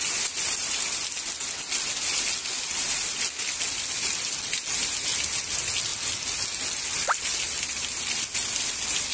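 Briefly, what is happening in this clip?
Rain falling.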